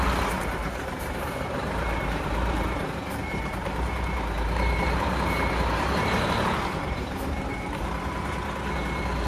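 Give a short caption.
Hino Profia tractor unit's diesel engine running under load as it reverses a container semi-trailer up a steep slope, revving up and easing off several times.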